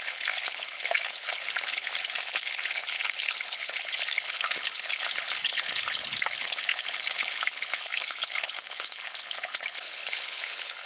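Garlic sizzling in olive oil in a pan, a steady dense crackle with scattered sharper pops.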